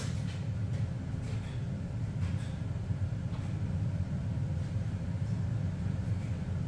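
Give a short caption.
Loud steady low rumble of machinery in a ship's laundry room, with a few short knocks and clatters as clothes are loaded into a front-loading washing machine.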